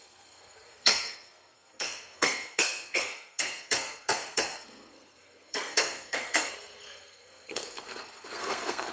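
Hammer blows on metal as an A/C compressor pulley held in a bench vise is struck: one hit, then a quick run of about nine ringing strikes at roughly three a second, then four more. Near the end comes a rougher scraping rattle of metal parts.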